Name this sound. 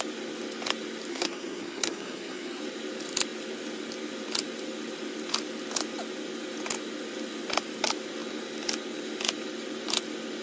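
security tag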